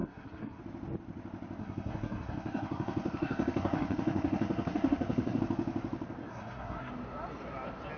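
Narrowboat diesel engine chugging with a fast, even beat as the boat passes close, growing louder to a peak after the middle and then fading.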